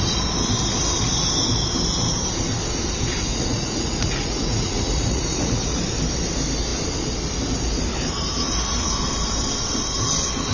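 Steady hiss from dental equipment working at the patient's open mouth, such as suction or spray, swelling slightly near the end.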